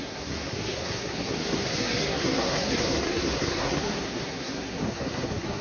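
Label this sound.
ocean surf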